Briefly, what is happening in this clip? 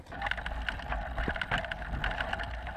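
Downhill mountain bike ridden over a rough dirt and rock trail: wind rumble on the microphone.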